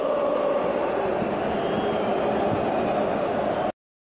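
Large football stadium crowd singing together, heard through a TV broadcast; the sound cuts off abruptly just before the end.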